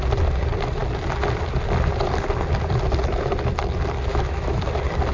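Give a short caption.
Gravel bike tyres crunching over a loose gravel track, with a dense patter of small stone ticks, and wind rumbling on the action camera's microphone.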